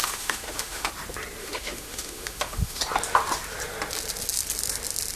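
Scattered light clicks and taps from handling the stretched-out hose of a Dyson DC25 upright vacuum, with one dull thump about two and a half seconds in.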